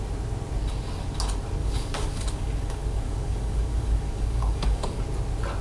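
Scattered light clicks and taps, bunched about one and a half seconds in and again near five seconds, over a steady low hum.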